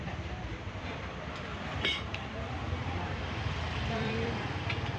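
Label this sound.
vehicle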